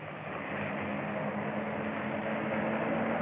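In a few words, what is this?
train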